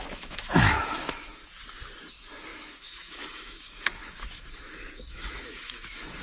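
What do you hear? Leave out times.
Dry twigs and brush rustling and crackling as a sling strap is worked around a fallen branch.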